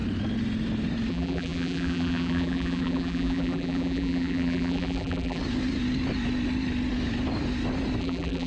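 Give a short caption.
Motorcycle engine running steadily at low trail speed, one constant note that rises and dips slightly.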